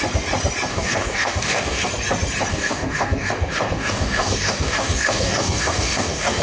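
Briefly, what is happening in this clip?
Belt-driven mechanical power hammer running, its ram striking a red-hot piece of steel bearing race on the anvil in a rapid, regular clatter of blows.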